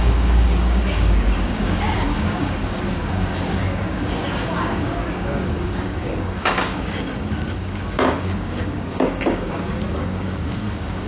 Soundscapes > Urban
Morning in an italian Café, Bologna (Bar Zanarini)